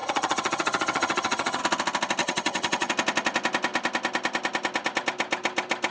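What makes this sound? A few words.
hydraulic hammer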